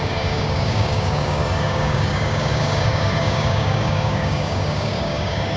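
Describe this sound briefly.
Steady low rumble of city road traffic, with a few faint steady tones above it.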